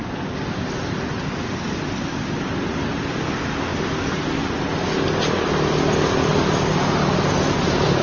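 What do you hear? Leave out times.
Road traffic.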